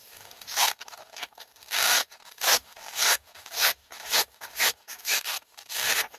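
Fabric seat cover rubbing and rustling against a car's rear seat backrest as it is handled, in about ten short scratchy rubs roughly two a second, starting about a second in.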